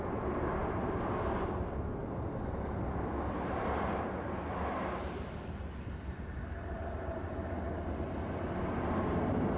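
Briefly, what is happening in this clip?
Amtrak passenger train approaching and passing.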